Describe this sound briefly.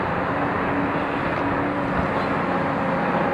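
Caterpillar 349 hydraulic excavator working: the diesel engine runs steadily under load while hydraulic whine tones come and go as the boom swings and the bucket digs and dumps soil.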